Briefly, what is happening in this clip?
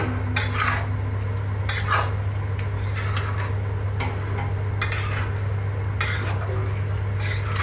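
Biryani rice being stirred and turned in a steel pan, with scattered scrapes and clinks of metal on the pan.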